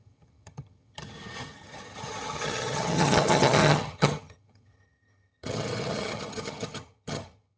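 Cordless drill boring out mounting holes with a 9/32-inch bit, run in two bursts: a longer one about a half to three and a half seconds in that grows louder as the bit bites, and a shorter steady one near the end, each followed by a brief blip of the trigger.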